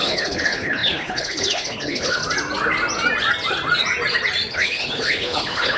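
White-rumped shamas (murai batu) singing loud, rapid, varied phrases without a break, several caged birds overlapping at once.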